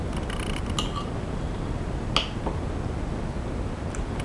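Mouth sounds of eating: soft chewing and lip-smacking clicks, with a single sharp clink of a metal spoon against a ceramic plate a little past halfway, over a steady low hum.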